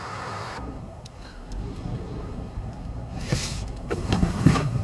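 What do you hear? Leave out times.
Unprocessed sound of a small car driving.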